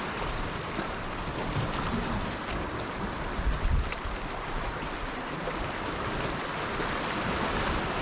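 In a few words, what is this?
ocean waves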